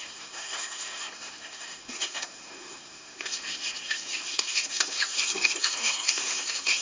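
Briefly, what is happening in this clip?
Red Sharpie marker tip scratching faintly across the hard plastic of a blow mold as it is colored in.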